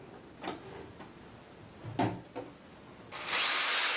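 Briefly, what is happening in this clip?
Electric drill plugged into a power inverter: a few knocks and clicks as it is plugged in and picked up.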